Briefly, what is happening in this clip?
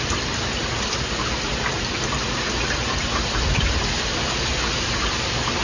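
Heavy rain falling steadily during a thunderstorm.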